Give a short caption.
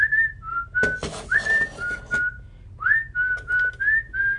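Someone whistling a short tune.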